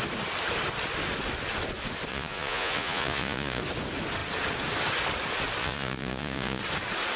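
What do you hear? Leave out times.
Steady rush of spring water flowing past.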